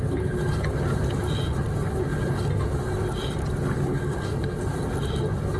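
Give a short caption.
Commercial dishwasher running: a loud, steady machine hum from its pump and motor, with water spraying and splashing inside the wash tunnel.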